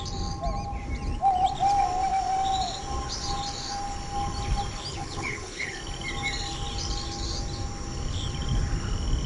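Birds chirping and twittering in quick high calls, with a longer held whistled note about a second in, over a steady low rumble: a night-time nature soundscape.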